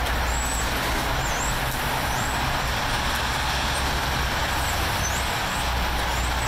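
Small birds giving short, high chirps about once a second over a steady outdoor hiss and a low rumble.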